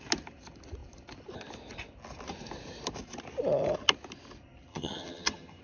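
Light plastic clicks and rattles, a few separate ones spread out, as a wiring harness connector and plastic trim clips are handled and pushed into place. A short voice sound comes a little past the middle.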